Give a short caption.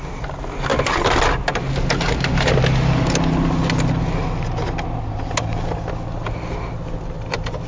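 A screwdriver and hands working on the plastic dash trim and radio bracket of a 2001 Toyota Camry.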